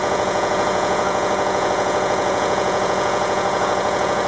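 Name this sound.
diesel engine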